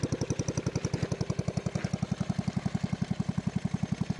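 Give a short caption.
Small engine of an old garden tractor running through a short open exhaust stack, a loud, fast, even chugging.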